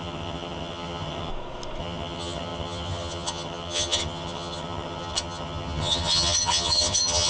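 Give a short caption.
Steel tow chain clinking and rattling as it is pulled and handled.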